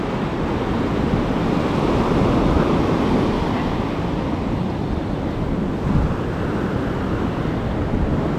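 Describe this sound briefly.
Ocean surf washing up a sandy beach in a steady, swelling wash, with wind buffeting the microphone in a few low thumps.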